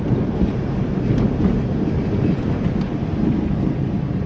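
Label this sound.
car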